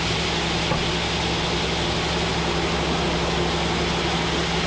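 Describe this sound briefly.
Large band sawmill running, a steady loud machine hum with a hiss on top.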